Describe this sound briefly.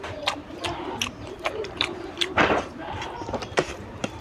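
Close-up eating sounds: wet lip smacks and mouth clicks from chewing, with fingers squishing rice into oily curry.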